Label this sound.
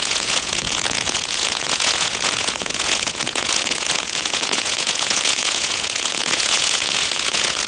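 rain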